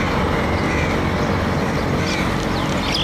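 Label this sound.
bird flock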